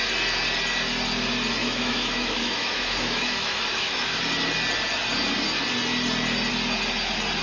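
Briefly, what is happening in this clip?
Corded dual-action paint polisher with a foam pad running steadily against a car's paint, a loud whirring drone. Its tone rises and dips slightly as the pad is worked across the panel.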